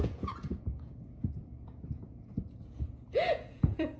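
A large dog jumping around on a hardwood floor in play, its paws and body landing in scattered low thumps, with one short vocal sound about three and a half seconds in.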